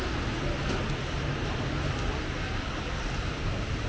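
Steady low rumble of street traffic with faint voices mixed in.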